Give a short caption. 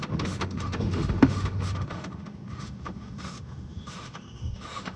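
Hand ratchet clicking rapidly as it turns a headlight mounting bolt.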